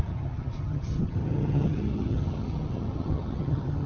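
Engine of a water truck running close by, a low, steady drone that swells loudest about one and a half seconds in.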